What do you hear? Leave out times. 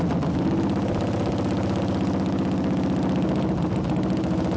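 Harley-Davidson Shovelhead V-twin engine of a chopper running on the road at a steady cruising speed, heard from the rider's seat.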